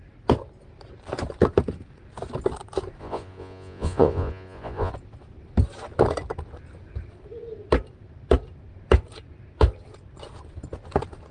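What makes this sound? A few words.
clay knocking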